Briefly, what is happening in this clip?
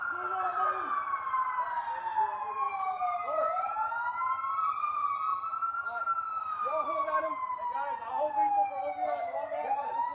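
Emergency-vehicle sirens wailing.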